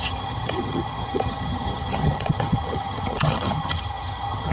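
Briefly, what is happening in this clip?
A hand and arm handling the phone close to its microphone: soft rubbing and knocks.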